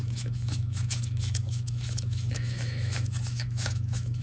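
A stack of Pokémon trading cards being flipped through by hand, a quick, irregular run of soft papery card-on-card flicks over a steady low hum.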